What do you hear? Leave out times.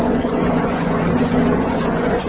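Footsteps in dry leaf litter, with a steady low engine-like drone.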